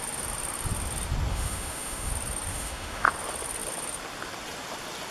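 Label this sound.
insect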